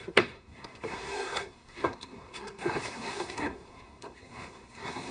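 Recoil starter of a lawn mower engine being worked by hand on its sheet-metal shroud: the old starter rope is pulled out against the rewind spring, giving rubbing and scraping of the plastic pulley and housing. A sharp knock comes a little under half a second in.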